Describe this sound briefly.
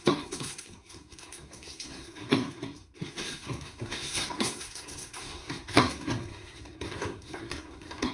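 Plastic duct collar and foil flexible vent duct being pushed and twisted together by hand at a ceiling exhaust fan housing: irregular crinkling, scraping and knocks.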